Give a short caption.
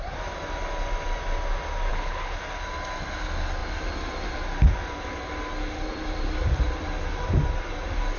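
AirCraft PowerGlide cordless hard floor cleaner running, its motor turning the twin microfibre pads over hard floor with a steady whine and low rumble.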